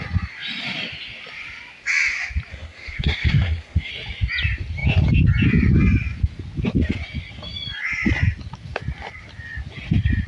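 Water buffaloes munching chopped green fodder from a trough: low, irregular crunching bursts, loudest in the middle. Over it come repeated harsh cawing calls from birds.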